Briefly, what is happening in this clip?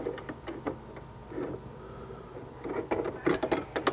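Channel-lock pliers clicking and scraping on the stainless flex connectors' threaded nuts as they are snugged onto a water softener's control valve fittings.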